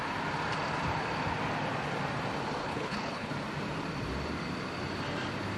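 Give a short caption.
Street traffic.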